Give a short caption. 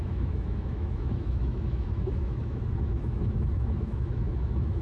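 Steady low rumble of a car cruising on a wet freeway, heard from inside the cabin: tyre and road noise with engine drone.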